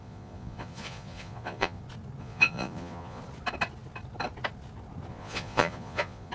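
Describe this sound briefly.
Irregular metallic clinks and knocks as a 4T65E-HD automatic transmission hanging from an engine hoist is worked into line with its mounts on an engine cradle.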